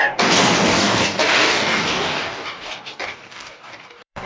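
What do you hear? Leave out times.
Dubbed heavy-truck sounds: a truck engine running.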